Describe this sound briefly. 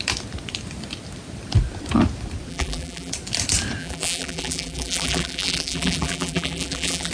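Clear plastic shrink-wrap being torn and peeled off a DVD case, crinkling, with a few sharp clicks.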